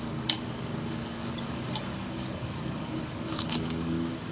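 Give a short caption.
Eating sounds.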